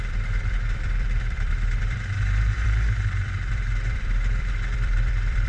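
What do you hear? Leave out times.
Small single-seat dirt racer's engine running steadily, heard from the driver's seat.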